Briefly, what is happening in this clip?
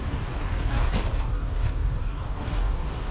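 Wind buffeting a handheld microphone, a steady low rumble that flutters in level, with a few sharp ticks scattered through it.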